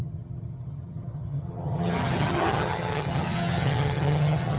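Chevrolet Corvette's V8 accelerating hard, with a low steady drone at first, then the engine note climbing in pitch and getting louder about two seconds in as the car pulls away.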